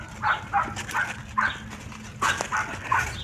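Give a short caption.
A dog barking over and over in quick short barks, faint.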